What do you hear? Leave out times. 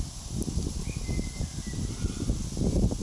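Outdoor ambience.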